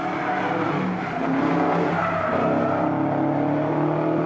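Subaru rally car's flat-four engine revving hard through a tarmac bend, its pitch rising and falling with the throttle, with some tyre squeal.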